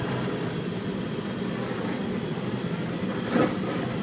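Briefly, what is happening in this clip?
Steady rushing noise of a workshop fume extraction system running, with a gas brazing torch burning.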